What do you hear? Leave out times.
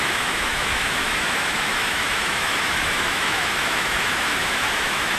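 Yoro Falls, a tall single-drop waterfall, pouring into its pool with a steady, even rushing hiss.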